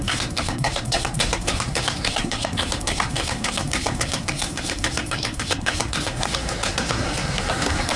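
Tarot deck being shuffled by hand: a quick, steady run of light card clicks and slaps as the cards drop from one hand to the other.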